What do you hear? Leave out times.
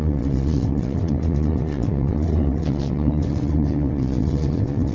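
ScotRail Class 170 diesel multiple unit heard from inside the passenger saloon.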